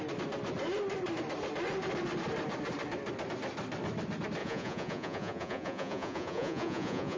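Sport motorcycle engine revved hard and held at high revs through a loud aftermarket exhaust, its pitch wavering up and down, with a rapid machine-gun-like crackling rattle over it.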